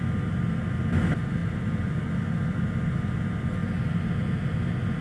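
Steady low hum and hiss of running bench equipment, with a faint tick about a second in.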